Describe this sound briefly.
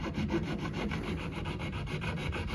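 Rapid back-and-forth rubbing of a file or abrasive stone on a guitar neck's metal frets during fret dressing.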